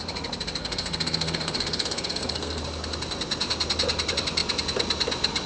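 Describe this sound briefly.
Small live-steam garden railway locomotive chuffing rapidly as it hauls passenger coaches.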